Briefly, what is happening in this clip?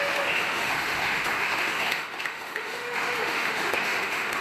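Audience applauding steadily.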